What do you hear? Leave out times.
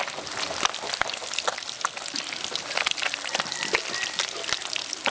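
Small whole fish frying in hot oil in a black karahi, a steady sizzle full of spitting crackles, with a metal spatula scraping in the pan as the fish are turned and lifted out.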